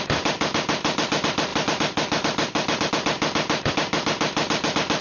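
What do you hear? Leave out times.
Sustained automatic machine-gun fire: a rapid, even stream of shots that starts suddenly and keeps going without a break.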